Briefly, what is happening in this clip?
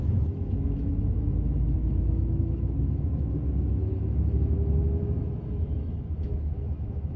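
Heard from inside a city bus: the engine and drivetrain rumble steadily, with a whine that rises in pitch as the bus speeds up, several times over.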